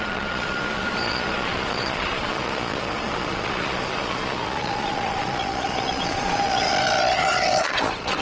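The model plane's electric motors whine over a steady rush of air. About four seconds in, the whine slides lower and grows louder. About seven and a half seconds in comes one sharp crack as the plane strikes the pavement, and the whine stops.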